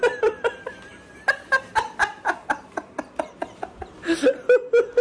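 People laughing in quick repeated bursts, with a longer run of laughs starting about four seconds in.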